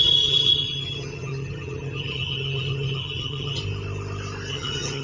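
Hot air rework gun blowing on a phone circuit board to desolder the broken charging port: a steady low hum with a faint high whine that comes and goes.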